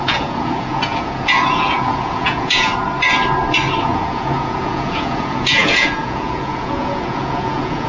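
Metal spatula scraping and clanking against a large metal wok as minced pork is stir-fried: irregular sharp strikes, bunched in the first four seconds and again around six seconds, over a steady background hum.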